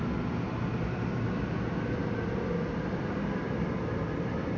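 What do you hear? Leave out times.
Seoul Line 9 9000-series electric subway train running through a tunnel with a steady rumble.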